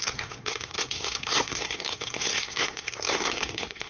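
Plastic foil wrapper of a Donruss Optic football card pack crinkling as it is handled and opened, a dense, uneven crackling.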